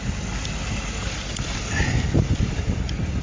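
City street noise: a steady low rumble of traffic, with wind buffeting the microphone.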